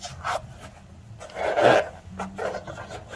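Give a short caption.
Cotton-gloved hands handling a Nike Air Max Plus 3 sneaker.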